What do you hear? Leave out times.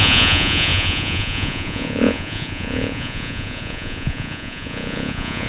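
Enduro dirt bike engine ridden hard over rough ground, its revs climbing and falling as the throttle opens and closes.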